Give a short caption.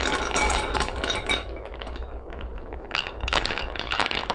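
Coloured balls rolling down a wooden spiral marble run: a continuous rolling rumble with a ringing tone at times, and many quick clacks as they strike the grooved track and one another.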